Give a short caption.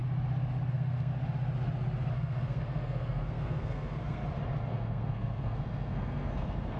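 Diesel locomotive approaching with a steady low engine drone that grows louder.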